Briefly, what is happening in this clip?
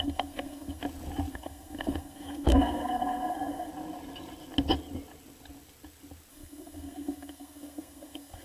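Handling noise on an action camera's housing: rubbing, thumps and clicks.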